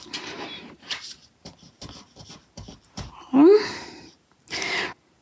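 Black cardstock being folded and pressed down by hand: faint paper rustles and light taps. About halfway through, the crafter makes one brief rising vocal sound.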